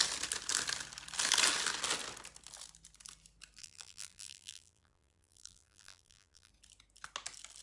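Plastic shrink-wrap on a pack of milk cartons crinkling and tearing as cartons are pulled out. Then, from about three seconds in, quieter scattered clicks and snips of scissors cutting open a paper milk carton.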